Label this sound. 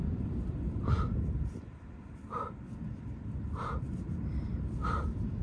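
breathing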